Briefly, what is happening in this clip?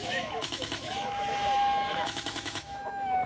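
Three short bursts of rapid sharp clicks, like a fast rattle.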